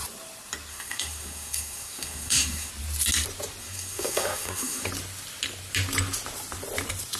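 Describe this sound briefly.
Rusty steel parts of an old mini bench vise clinking, scraping and knocking irregularly as they are handled and taken apart, with pieces set down on a wooden tabletop.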